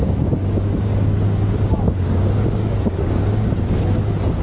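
A river longboat's outboard motor running steadily, its low hum stepping up slightly about half a second in, over rushing river water and wind buffeting the microphone.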